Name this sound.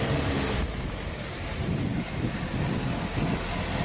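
wheel loader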